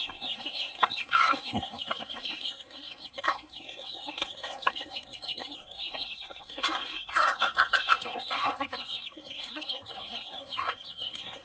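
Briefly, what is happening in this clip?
A brood of chicks peeping continuously in a high, busy chorus, with a Cheonggye (Ameraucana-type) mother hen clucking now and then among them.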